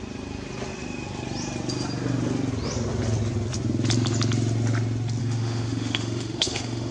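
An engine running steadily, growing louder toward the middle and then easing off a little, with a few sharp clicks over it, one louder near the end.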